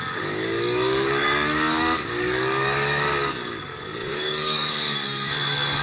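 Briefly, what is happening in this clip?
160cc pit bike's single-cylinder engine at race pace, heard onboard: it revs up and falls back again and again, with sudden drops in pitch as the rider shifts and brakes for the corners.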